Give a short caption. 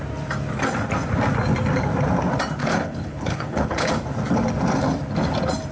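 Kobelco excavator's diesel engine running steadily under load, with repeated clanks, knocks and scrapes of the steel bucket working against rock.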